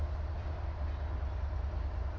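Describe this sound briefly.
Diesel-electric freight locomotives running in a rail yard: a steady low engine rumble.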